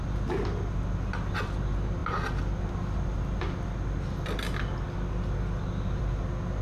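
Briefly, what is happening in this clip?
Light knocks and clicks of a kitchen knife, lime pieces and utensils being picked up and set down as a plastic cutting board is cleared, over a steady low hum.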